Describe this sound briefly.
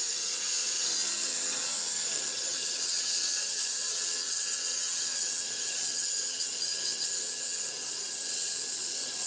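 Power saw cutting open a stone, a steady grinding hiss.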